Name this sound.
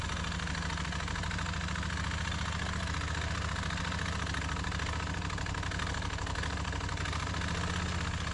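motorcycle engine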